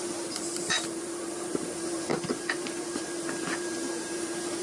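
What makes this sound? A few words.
food steamer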